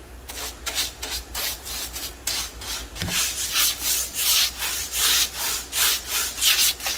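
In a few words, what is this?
paintbrush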